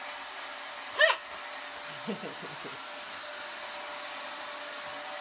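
A vacuum cleaner runs steadily throughout while a puppy gives one sharp, high bark about a second in. A few lower, shorter woofs follow about a second later.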